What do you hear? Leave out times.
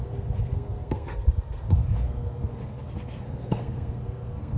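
Tennis rally.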